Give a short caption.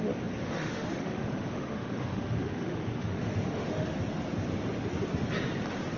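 Indoor arena ambience: a steady murmur of a large crowd of spectators echoing around the hall, with a few faint knocks.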